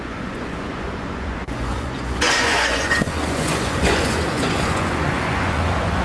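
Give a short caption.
BMX bike riding on concrete.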